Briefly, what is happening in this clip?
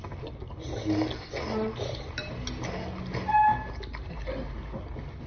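Eating noodle soup from a ceramic bowl: a metal spoon and chopsticks clink and scrape against the bowl, with slurps of broth.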